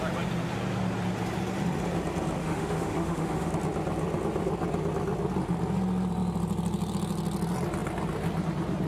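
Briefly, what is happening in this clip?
Race car engines running at low speed as the cars pull slowly through the paddock.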